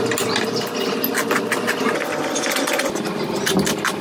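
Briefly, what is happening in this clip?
Eating sounds: chopsticks and a spoon tapping and clinking irregularly against bowls and plates, a scatter of small clicks.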